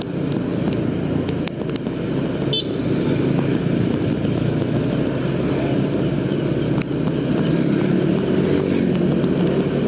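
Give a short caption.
Motorcycle engine running under way.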